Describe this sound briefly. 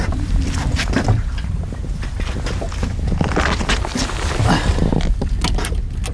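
Wind rumbling on the microphone, with scattered knocks, clicks and scrapes as a fish is handled on the boat deck and a tape measure is pulled out along it.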